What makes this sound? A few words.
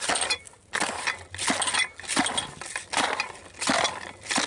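ice chipper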